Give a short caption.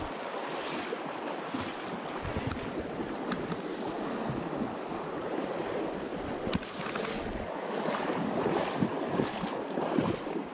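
Shallow river water rushing over stones, with the splashing of legs wading through the current.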